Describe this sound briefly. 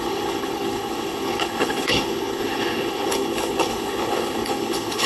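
A sheet-metal patch panel scraping and clicking against a mixing board as its edge is wiped through grey two-part panel adhesive. Scattered sharp ticks sit over a steady low background hum.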